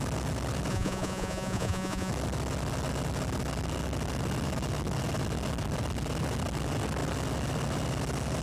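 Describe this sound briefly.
Loud, steady drone of a WACO biplane's engine and propeller in cruising flight, heard from the open cockpit.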